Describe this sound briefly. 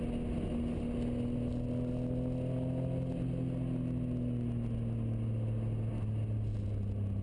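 Toyota Supra MK3 (MA70) 7M-GE straight-six engine running hard under load through a Blitz Nur Spec R aftermarket exhaust, heard from inside the cabin.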